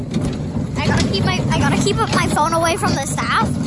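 Riders screaming and shouting in high voices on a small roller coaster, over the steady rumble of the car running along the track. The loudest cries come about a second in and last until near the end.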